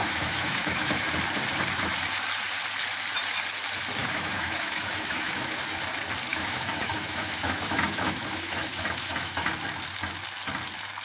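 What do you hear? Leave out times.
Parboiled pasta deep-frying in hot oil in a pan: a dense, steady sizzle.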